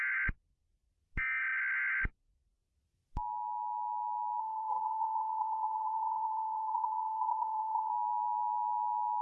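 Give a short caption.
Emergency Alert System tones.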